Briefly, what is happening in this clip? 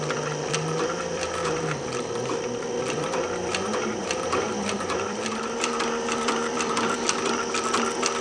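Heavy-duty leather sewing machine stitching through a thick leather belt: motor hum under rapid needle clatter.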